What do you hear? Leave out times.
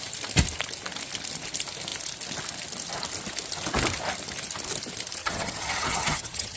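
Steady rustling and scraping with scattered small clicks and crunches of stones and dry debris underfoot during fence work.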